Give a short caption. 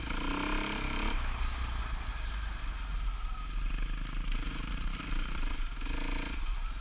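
Dirt bike engine running under the rider on a gravel trail, with heavy wind buffeting on the bike-mounted microphone and gravel clattering under the tyres.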